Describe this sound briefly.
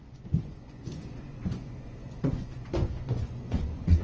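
Irregular knocks, bumps and rustling of a handheld camera being carried and moved about, over a steady low hum.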